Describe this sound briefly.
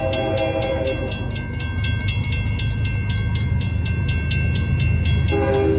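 Railroad crossing bells start ringing rapidly as the crossing activates, and keep ringing steadily. An approaching freight's lead locomotive, a GE AC45CCTE, blows its horn in the long, long, short, long grade-crossing pattern.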